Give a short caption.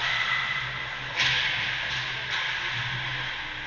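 Ice hockey play in an arena: a steady hiss from skates on the ice over a low, even hum.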